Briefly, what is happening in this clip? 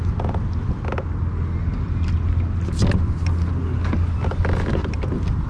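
A steady low hum, with scattered clicks and light knocks from a fishing rod and spinning reel being handled aboard a kayak.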